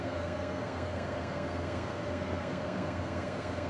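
Steady background room noise: a constant low hum with a thin steady whine above it, unchanging throughout.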